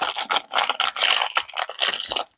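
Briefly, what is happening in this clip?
Plastic wrapper of a trading-card pack crinkling and tearing in the hands, in irregular crackles and rips.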